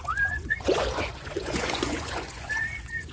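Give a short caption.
Water sloshing, splashing and dripping as a fine monofilament gill net is hauled by hand up out of waist-deep water, in irregular bursts with each pull.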